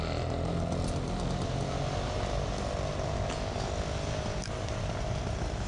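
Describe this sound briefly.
Street traffic: vehicle engines running close by, a steady low drone with a buzzing engine note mixed in.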